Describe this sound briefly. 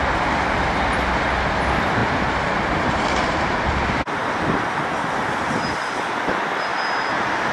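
Steady road traffic on a busy multi-lane city street heard from above.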